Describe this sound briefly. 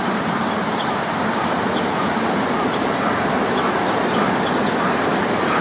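A freight train approaching in the distance: a faint low rumble that slowly grows louder, with short high chirps scattered over it.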